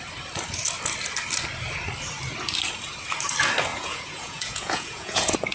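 Shells of hard-boiled eggs crackling and crinkling as several hands peel them, a scatter of small irregular cracks and clicks.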